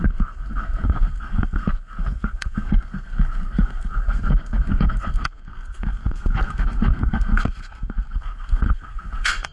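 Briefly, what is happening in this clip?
Handling noise from a GoPro carried by a golden retriever: a constant run of irregular knocks, bumps and rubbing as the camera jostles against the dog, over a low rumble.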